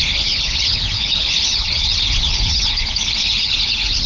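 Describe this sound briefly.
A large flock of whistling ducks calling together: a dense, unbroken chorus of many overlapping high twittering whistles, over a low rumble.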